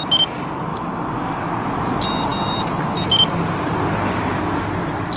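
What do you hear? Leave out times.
Steady road and wind noise of a bicycle rolling slowly along, with a few short high-pitched chirps or beeps.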